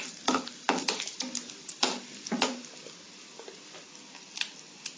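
Cashews sizzling as they fry in hot oil and ghee in a metal kadai, with a metal slotted spoon scraping and clicking against the pan as they are stirred. The stirring strokes come in the first three seconds, with one more click near the end, and the sizzle goes on throughout.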